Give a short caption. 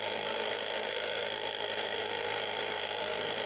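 Small portable electric air compressor (tyre inflator) running steadily, pumping air into an ATV tyre.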